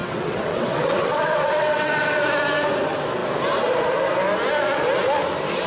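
Formula One cars' 1.6-litre turbocharged V6 hybrid engines passing one after another on the straight, their pitch rising and falling as each goes by.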